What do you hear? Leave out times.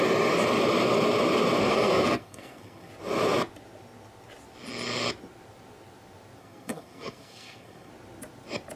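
Jensen CS-1100 car radio giving bursts of static hiss through its speakers as the FM band is switched and tuned.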